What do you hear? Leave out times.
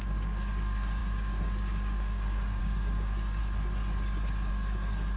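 A steady low mechanical drone, like a motor running.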